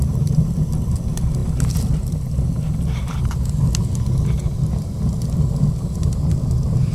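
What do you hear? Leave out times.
A steady low rumble with faint, scattered crackles above it.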